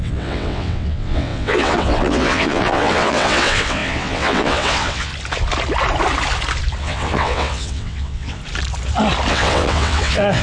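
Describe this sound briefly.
Sloshing and splashing in muddy shallow water as a large wels catfish is returned to the river, in stretches of rushing noise over a steady low rumble.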